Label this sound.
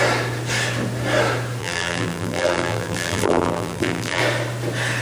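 pull-up bar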